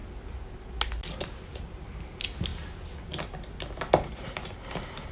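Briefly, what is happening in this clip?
Small plastic LEGO hinge and clip pieces being picked up and snapped together: faint, irregular clicks.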